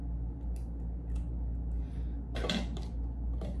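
Small handling sounds of foam cups and felt-tip markers on a wooden table: a few faint clicks and one louder brief scuffle a little past halfway, over a low steady hum.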